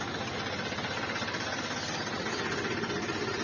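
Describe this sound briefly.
Diesel farm tractor engine running steadily with a rattling clatter as the tractor drives along a dirt track.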